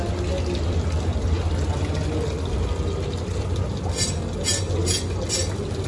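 Water sloshing in a bowl as pieces of hilsa fish are rinsed by hand. From about four seconds in comes a run of about seven short, sharp sounds, roughly two a second.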